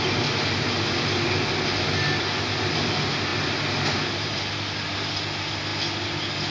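Steady electrical hum with a broad rushing machine noise from a U-bend pipe annealing machine while it heats a carbon-steel U-bend clamped in its contact blocks.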